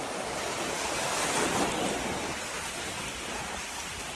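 Floodwater splashing and rushing: a steady wash of noise that swells about one and a half seconds in, then eases off.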